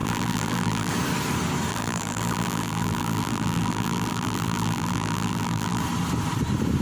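Maxxi Bimo 102 rice combine harvester running while harvesting, a steady diesel engine drone with a constant high whine over it.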